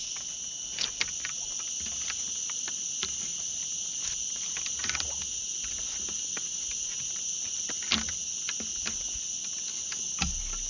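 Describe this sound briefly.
A steady, high-pitched chorus of insects, with scattered sharp clicks and knocks over it.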